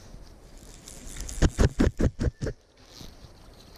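Steady rush of river current, with a quick run of about six sharp knocks and rubs close to the microphone about one and a half seconds in.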